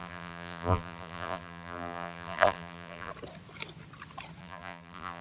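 A pig eating a zucchini off the ground: short crunching bites and mouth noises, the sharpest crunch nearly two and a half seconds in.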